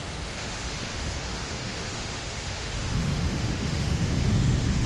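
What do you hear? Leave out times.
Heavy rain falling steadily, a dense hiss.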